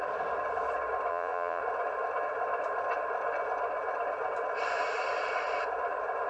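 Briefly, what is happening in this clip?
DCC sound decoder in a model diesel locomotive, playing a steady diesel engine idle.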